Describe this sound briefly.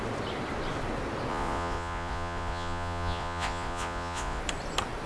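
Gloved hands lashing a wooden pole joint with wire: faint rustling and scraping over a quiet outdoor background.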